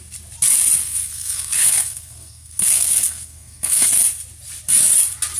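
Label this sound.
shovel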